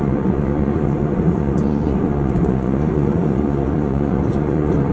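Airliner cabin noise in flight: the engines and airflow make a steady, loud drone with a low hum.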